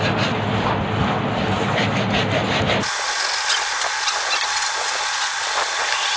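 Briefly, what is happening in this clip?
Hand sanding of a wooden coat hanger: sandpaper rubbing back and forth over the wood in quick, repeated hissing strokes during its final finishing.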